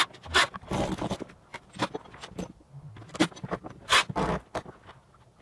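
Scattered light knocks, clicks and scrapes of boards being handled, with a few longer scraping or rustling sounds about a second in and again near four seconds.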